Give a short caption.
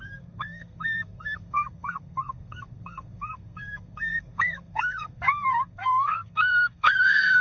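Newborn puppy crying.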